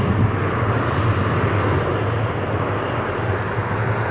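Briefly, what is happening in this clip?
Tupolev Tu-134A-3 jet airliner flying low over on landing approach, its two Soloviev D-30 turbofans giving a loud, steady jet roar. A high whine in it drops slowly in pitch as the aircraft passes over and moves away.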